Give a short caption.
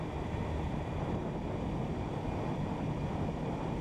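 Suzuki Bandit 600's inline-four engine running at a steady cruise under heavy wind and road rush.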